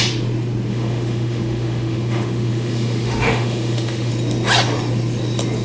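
Cards being leafed through in a small wallet: a few brief scratchy rustles of plastic cards sliding against each other and the wallet, the loudest near four and a half seconds in, over a steady low hum.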